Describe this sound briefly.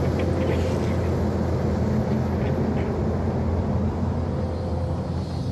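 Hyundai crawler excavator's diesel engine running steadily under working load.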